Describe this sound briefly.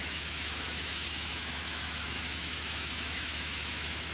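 Sheep-shearing handpiece on an overhead shearing plant running steadily while it cuts through the fleece: a constant mechanical hum under a high hiss.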